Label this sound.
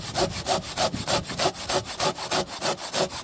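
hand saw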